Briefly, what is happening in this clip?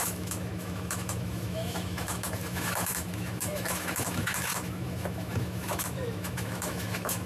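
Scattered light taps and clicks from a small pet moving about on a wooden floor, with rustling of a padded quilt, over a steady low hum.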